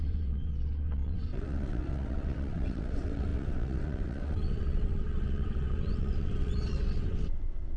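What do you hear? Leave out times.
A car ferry's engine running with a steady deep hum.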